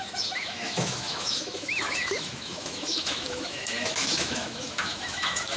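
Waterfowl chicks peeping in short rising-and-falling calls, three in a quick run about one and a half seconds in and a few more later, while they paddle and splash in a shallow metal basin of water, with a sharper splash just past the middle.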